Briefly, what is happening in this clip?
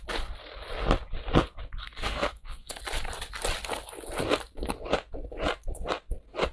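Refrozen crushed ice being bitten and chewed close to the microphone.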